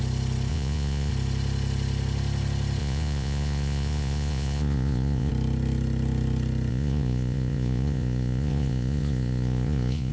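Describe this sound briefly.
A few faint clicks and knocks.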